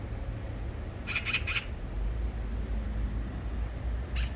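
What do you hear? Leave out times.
Magpie calling.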